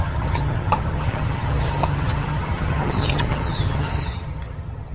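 Birds chirping over a steady low outdoor rumble: short high chirps sweeping downward about a second in and again around three seconds in, with a few faint clicks.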